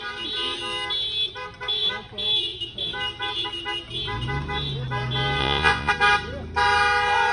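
Several car horns honking in repeated beeps and longer toots as cars drive slowly past, with a car engine rumbling by about halfway through.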